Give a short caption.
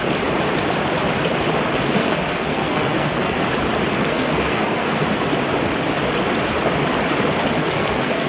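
A shallow, rocky river rushing over boulders and through small cascades: a steady rush of water.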